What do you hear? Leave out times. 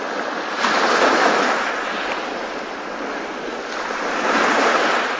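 Ocean surf washing onto a beach: a steady rush of breaking water.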